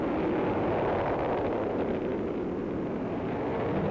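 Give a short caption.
Mercury-Atlas rocket engines firing during liftoff and climb: a steady rumble that grows louder.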